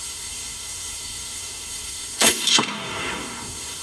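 A single shot from an AR-15 rifle in .223 Remington about two and a half seconds in: a sharp crack, then a fainter second crack just after, fading away.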